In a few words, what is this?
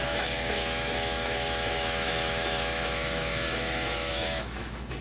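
hair clippers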